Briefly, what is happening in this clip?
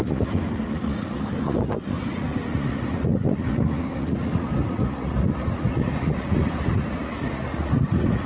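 Road and traffic noise from a moving car.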